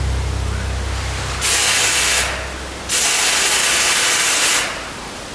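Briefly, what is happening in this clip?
Paint spray hissing in three bursts.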